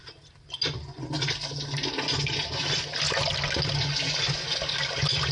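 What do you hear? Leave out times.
Water splashing and sloshing as a bucketful of small catfish wriggle and thrash in shallow water in a plastic tub.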